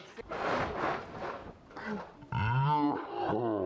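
A breathy rush of noise, then a loud, drawn-out wordless yell of excitement about halfway through, sliding down in pitch.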